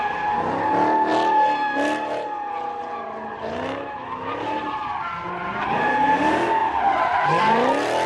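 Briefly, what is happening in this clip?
Car tyres squealing continuously as a car spins donuts.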